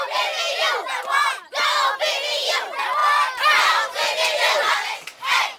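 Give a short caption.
A group of children shouting and chanting together in loud repeated bursts, inside a school bus.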